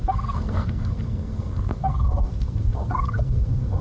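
A white domestic turkey tom calling in three short bursts, near the start, about two seconds in and about three seconds in, over a low rumble.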